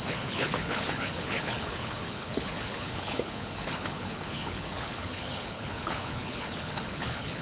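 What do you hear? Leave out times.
Insects droning in one steady, unbroken high-pitched whine.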